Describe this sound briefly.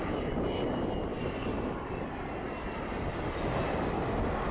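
Airplane engine noise.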